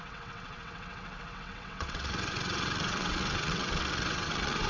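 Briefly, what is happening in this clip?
Go-kart engines running, heard from on board the kart.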